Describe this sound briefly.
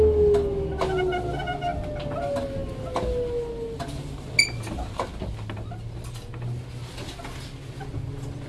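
A Sotetsu 7000 series train's Hitachi GTO-VVVF inverter and traction motors winding down in pitch as the train brakes.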